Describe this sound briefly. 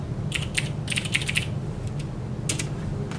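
Typing on an MSX computer keyboard: several quick runs of key clicks.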